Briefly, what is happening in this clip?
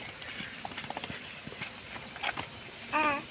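Steady high-pitched insect drone, with scattered clicks and taps of a metal spoon against a steel pot while rice is served.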